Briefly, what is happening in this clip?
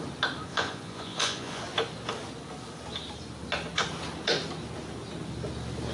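Hand ratchet clicking as its socket turns out an engine mount bolt: about a dozen sharp, irregularly spaced clicks.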